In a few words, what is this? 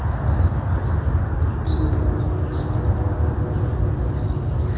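bird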